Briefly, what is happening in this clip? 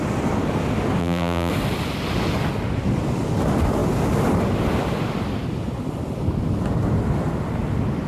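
Ocean surf washing in, a steady rush that swells and eases as waves break.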